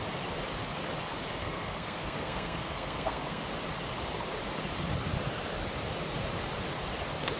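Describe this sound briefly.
Riverbank ambience at night: a steady rush of flowing river water under a constant high-pitched hum.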